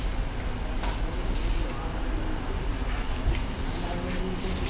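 Steady, unbroken high-pitched insect trill, like crickets, over a low rumble.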